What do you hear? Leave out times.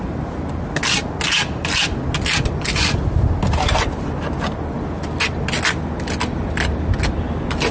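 Metal putty knife scraping plaster filler out of a plastic bowl and spreading it into holes in a rough concrete-block wall: short rasping scrapes, in irregular bunches.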